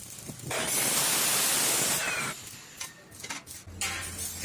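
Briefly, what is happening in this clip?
Abrasive cutoff saw (chop saw) cutting steel square tubing.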